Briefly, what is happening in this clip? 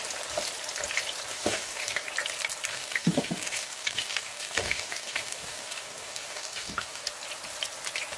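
Thin potato slices frying in hot oil in a wok: a steady sizzle with dense crackle, broken by a few sharp knocks of a wooden spatula against the pan.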